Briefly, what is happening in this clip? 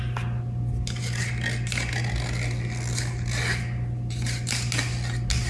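Plastic fork scraping dressing out of a small plastic sauce cup, in repeated scratchy strokes.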